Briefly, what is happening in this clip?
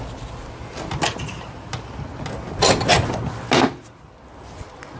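Irregular metal clunks, knocks and scraping from hand tools working on a rusty Classic Mini lower suspension arm clamped in a bench vise, as the nut on the arm's pin is undone.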